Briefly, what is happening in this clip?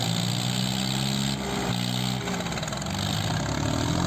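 Swaraj 855 tractor's three-cylinder diesel engine running and revving up.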